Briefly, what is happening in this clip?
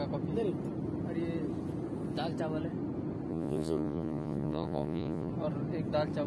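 Steady jet airliner cabin noise in cruise: a low, even rush of engines and airflow.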